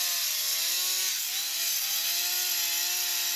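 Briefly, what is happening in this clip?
Two-stroke Husqvarna chainsaw running at full throttle with its chain cutting into a large wooden stump.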